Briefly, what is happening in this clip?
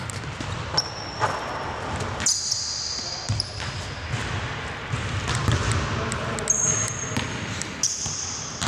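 Basketball bouncing on a hardwood gym floor again and again, with short high-pitched squeaks of sneakers on the court in between.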